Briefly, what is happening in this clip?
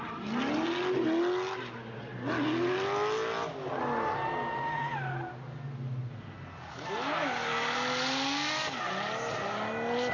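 Drift cars sliding sideways, engines revving up in short rising sweeps one after another as the throttle is worked, with tyres squealing.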